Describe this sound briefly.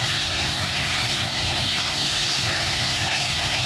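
Chicken, onion and spice stuffing frying in a non-stick wok, giving a steady, soft sizzle.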